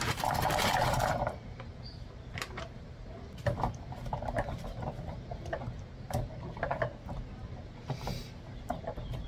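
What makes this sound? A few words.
frozen meatballs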